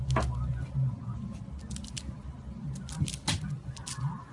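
Dwarf hamster nibbling food in a person's palm: scattered tiny crisp clicks, single and in small quick clusters, over a faint low hum.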